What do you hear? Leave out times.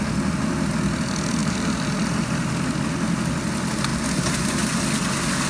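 Concrete transit mixer truck's diesel engine running steadily to turn the drum while it discharges wet concrete down its chute.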